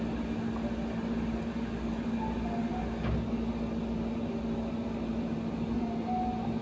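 Steady mechanical hum, like a running appliance or motor, with one sharp knock a little past halfway.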